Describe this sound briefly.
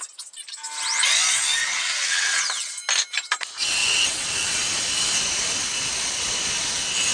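Bench bandsaw cutting pallet wood to a paddle shape.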